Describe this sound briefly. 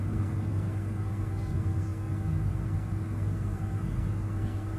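A steady low hum with several held tones.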